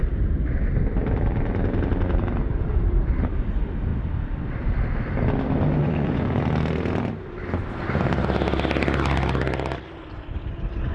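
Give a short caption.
Scania 4-series truck's diesel engine, very loud, revving hard as it pulls away and passes.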